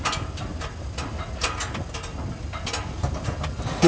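Footsteps crunching in snow as a person walks, heard as irregular short crisp snaps over a low steady rumble.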